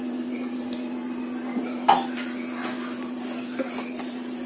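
A few light clinks of steel kitchen bowls and plates being handled, the loudest about two seconds in, over a steady low hum.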